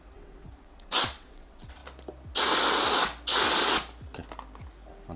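Tekiro air duster gun with a long extension nozzle blowing compressed air at about 50 psi: a short hiss, then two longer blasts about a second long each.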